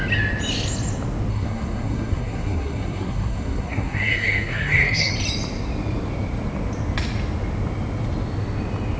Berlin: Vermessungspunkt Friedel- / Pflügerstraße - Klangvermessung Kreuzkölln ::: 10.07.2010 ::: 04:33
10 July 2010, 04:33